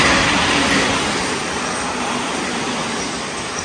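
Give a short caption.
Diesel train passing.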